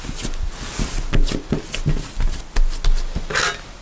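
Soft dough being handled and pressed on a stone countertop: irregular soft slaps, rubs and knocks of hands and dough on the hard surface, loudest about one and a half seconds in.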